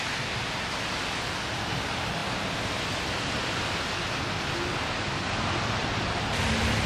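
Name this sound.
wind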